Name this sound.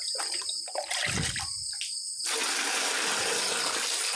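pouring water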